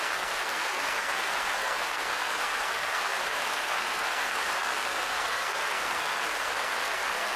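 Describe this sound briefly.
Sustained applause from a large concert audience, an even, steady clapping.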